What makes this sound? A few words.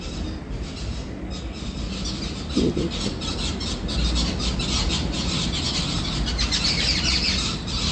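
birds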